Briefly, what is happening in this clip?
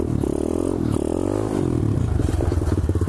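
Small pit bike engines running.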